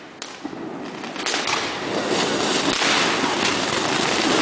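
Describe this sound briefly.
Ground fountain firework spraying sparks.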